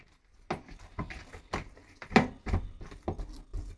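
A hand kneading and punching soft, oiled bhatura dough in a bowl: a run of irregular soft thumps, about two a second.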